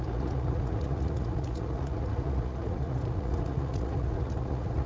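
Wood fire burning in a tile stove: a steady low rumble with scattered sharp crackles from the burning wood.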